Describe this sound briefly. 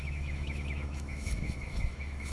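Birds calling now and then over a steady low hum of several even tones.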